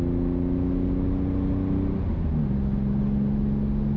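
Rebuilt air-cooled flat-six of a 1965 Chevrolet Corvair Monza with a new performance exhaust, heard from inside the cabin while driving. The engine note climbs slightly, drops in pitch about two seconds in as the revs fall, then holds steady.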